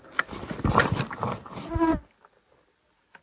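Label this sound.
handling noise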